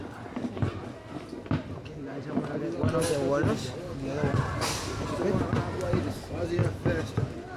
Pflügerstraße, Berlin, Germany - Basketball Court and Childrens Playground
Recorded with a Zoom H5. Placed on the side of the court with the Basketball hoops on the left and right.
Children's playground is on the other side of the court.
August 2018